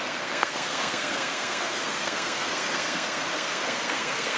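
A shallow river rushing steadily over rocks, with a couple of faint clicks in the first second or so.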